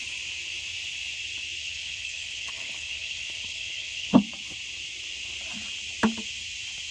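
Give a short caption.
Steady, unbroken chorus of insects droning in the field.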